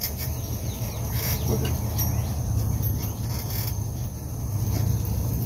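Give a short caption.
Outdoor ambience: a steady low rumble with faint bird calls and insect sounds over it, and a few light clicks.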